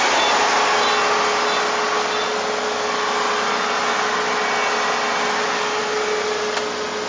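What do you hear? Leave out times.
Kubota combine harvester's diesel engine and threshing machinery running at working revs while reaping.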